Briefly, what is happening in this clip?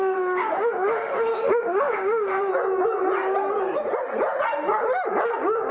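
German Shepherd dogs howling together, several overlapping voices sliding up and down in pitch.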